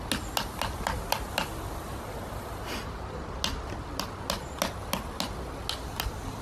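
Small switches on a MegaPoints servo-controller demo board being flipped one after another, giving sharp single clicks in three short runs with pauses between.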